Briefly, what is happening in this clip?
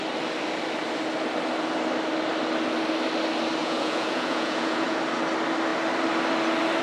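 Kenworth K104B road-train prime mover hauling a locomotive on its trailer, approaching with a steady engine drone that grows louder throughout.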